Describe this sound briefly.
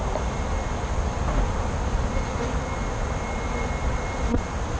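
Saskatraz honey bees buzzing around an open hive and a lifted brood frame, a steady hum.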